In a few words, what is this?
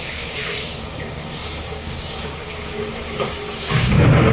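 water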